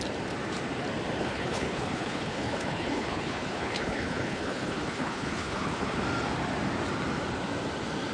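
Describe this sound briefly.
Steady rushing wash of ocean surf on a sandy beach.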